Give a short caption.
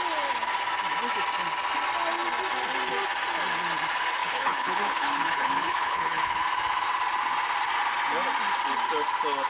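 Electric drive of an observatory telescope mount running steadily as it slews the telescope round: a continuous mechanical hum with a steady high tone. Children's voices chatter faintly underneath.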